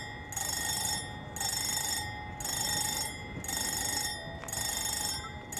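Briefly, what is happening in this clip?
WSSB level crossing's electric warning bells ringing in a steady pulsing rhythm, warning that a train is coming.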